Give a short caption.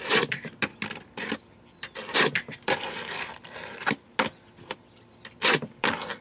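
Tech Deck fingerboard tricks on a hard tabletop.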